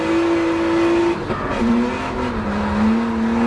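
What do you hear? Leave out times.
Nissan R32 Skyline's turbocharged RB20 straight-six, fitted with a zenki R33 turbo at 0.9 bar boost, revving up and dropping back again and again as the car is driven hard through corners.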